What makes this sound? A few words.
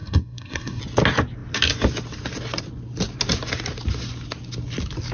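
paper money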